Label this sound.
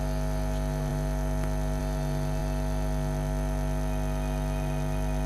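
mains hum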